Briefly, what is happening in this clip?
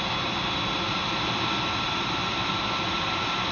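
Aircraft engines running on a flight line, in a series of shots that cut abruptly from one to the next.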